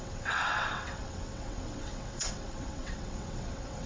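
A short breathy exhale from a person about half a second in, then a single sharp click near the middle, over a low steady room hum.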